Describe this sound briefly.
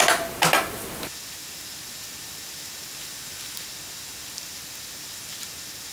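Computer keyboard keystrokes.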